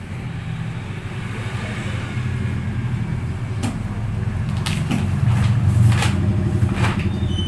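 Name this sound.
rumble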